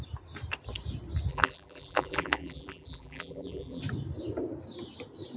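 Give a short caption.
Small birds chirping continuously, with scattered sharp clicks and taps close by as a grey squirrel handles peanuts on a wooden garden table.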